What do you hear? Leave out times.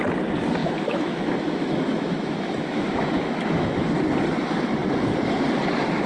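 Gentle water lapping against a kayak's hull on calm sea, with light wind on the microphone.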